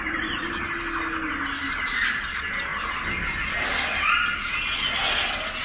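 Rural ambience of many birds chirping and calling at once, short overlapping whistles and chirps from several birds.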